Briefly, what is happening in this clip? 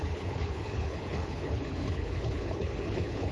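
Passenger train coaches rolling slowly past on the adjacent track.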